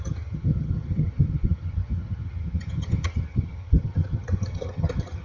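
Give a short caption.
Computer keyboard being typed on in quick, uneven runs of keystrokes.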